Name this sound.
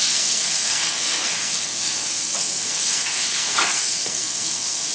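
hiss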